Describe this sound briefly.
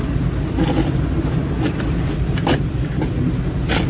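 A motor vehicle engine idling with a steady low rumble.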